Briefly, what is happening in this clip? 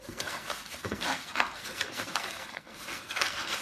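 A green 360 latex twisting balloon being twisted and squeezed by hand, the rubber rubbing and crinkling with a few sharp clicks.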